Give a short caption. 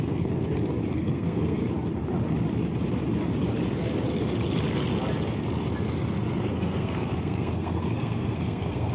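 Steady low rumble of a docked IDO ferry's engines running at the pier, with faint crowd noise.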